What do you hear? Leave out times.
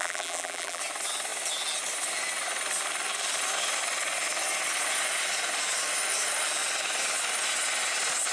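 Airbus EC120B single-turbine helicopter in flight close by: steady rotor and turbine noise.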